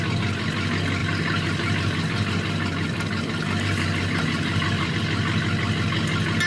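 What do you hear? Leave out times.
An engine idling steadily, an even hum that does not change speed, with a few faint ticks over it.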